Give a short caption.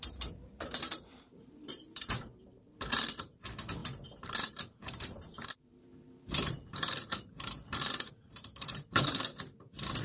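Hand-operated chain hoist clicking its ratchet in short bursts as it is worked to lift an engine on chains.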